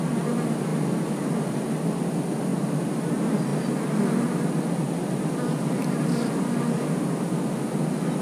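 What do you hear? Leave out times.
Steady buzzing drone of many honeybees flying and crawling at a hive entrance.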